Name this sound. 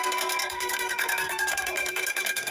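crowd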